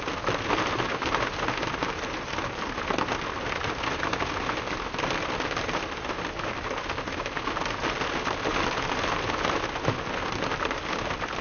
Rain Loop 2
Loopable rain
Olympus LS-12, internal capsules
field-recording, loop, loopable, nature, rain, rainfall, shower, sprinkle, weather